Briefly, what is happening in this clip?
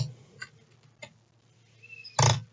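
Mostly quiet handling of a laptop's aluminium bottom cover.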